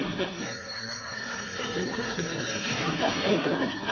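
Telephone bell ringing, a steady high ring that starts about half a second in.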